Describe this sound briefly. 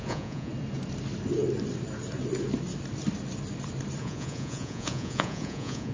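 Wire whisk beating a knob of butter into thickened lemon cream in a stainless steel saucepan: a soft, steady scraping swish with a few light clicks of the wires on the pan.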